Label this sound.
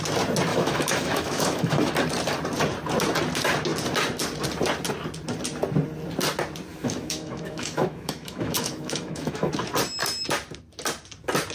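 mahjong tiles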